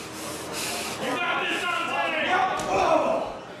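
Indistinct voices echoing in a large hall, rising a little over a second in and fading near the end, then a louder commentator's voice starting right at the end.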